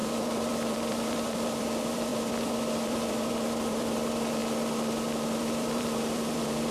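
Helicopter engine running as a steady drone with a constant low hum, heard through the worn soundtrack of an old film.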